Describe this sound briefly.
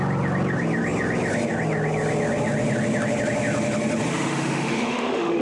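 Engines of several G-body Chevrolet cars revving and pulling away one after another, their pitch rising and falling repeatedly.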